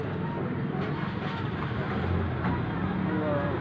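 Steady background noise with faint, indistinct voices in it.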